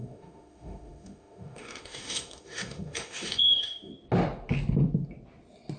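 A man drinking from a glass bottle: quiet sips and breathy noises, a short high beep just before the middle, then a loud sudden breath as he lowers the bottle, its loudest moment.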